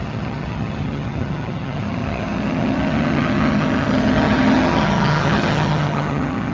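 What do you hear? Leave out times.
A vehicle passing by.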